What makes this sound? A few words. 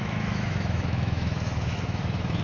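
motor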